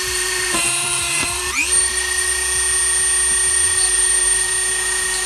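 Dremel 4000 rotary tool with a cut-off wheel, running at high speed and cutting brass L stock. About half a second in its pitch sags, then it winds back up to a steady high whine.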